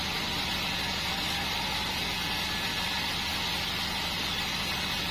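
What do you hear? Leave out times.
Bandsaw mill running steadily with a constant low hum.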